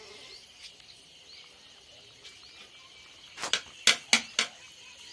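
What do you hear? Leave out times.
Sharp clinks in the open air.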